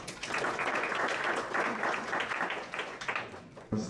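Audience applauding: a dense run of hand claps that eases off shortly before the end.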